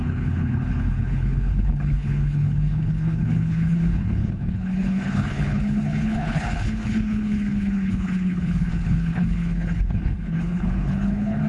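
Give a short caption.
A racing sports car's engine under race load, heard onboard from the open cockpit. It runs at a steady pitch on the straight.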